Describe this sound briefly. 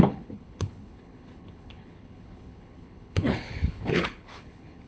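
Steel differential parts handled and taken apart by hand: the carrier with its ring gear and the LSD centre knocking and clinking against each other and the bench in a string of irregular metallic clanks.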